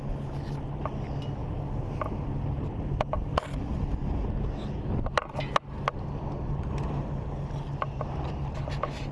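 Steady low engine drone with scattered sharp clicks and knocks, the loudest cluster about five and a half seconds in.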